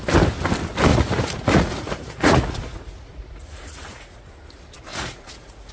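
Footsteps on a pine-needle forest floor, four steps at a walking pace, followed by a couple of softer rustles of nylon as a tent's rainfly is handled near the end.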